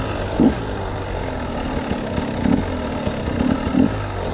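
Small off-road vehicle engine running steadily while riding a trail, with a few short low thumps.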